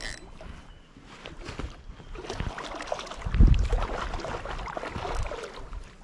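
Water sloshing and splashing close by, with irregular knocks, loudest in a heavy low thump just past halfway.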